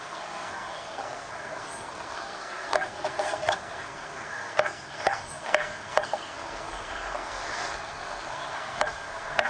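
Kitchen knife slicing button mushrooms on a wooden cutting board: short knocks of the blade meeting the board, in little runs of about two a second with pauses between.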